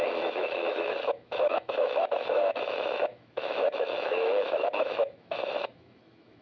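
Amateur radio transceiver receiving a weak station: a voice buried in heavy static, too noisy to make out, breaking up several times. The signal drops out about five and a half seconds in, leaving only faint receiver hiss.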